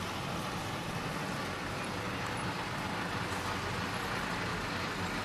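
Classic cars coming up the street one after another at low speed, a steady sound of engines running and tyres rolling.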